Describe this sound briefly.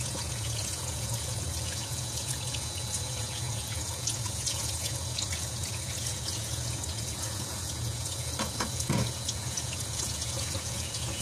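Kitchen tap running steadily into a stainless-steel sink, the stream splashing over spiny sea cucumbers as hands rinse and rub them.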